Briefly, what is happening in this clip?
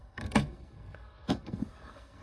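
Motorhome habitation door being opened and shut.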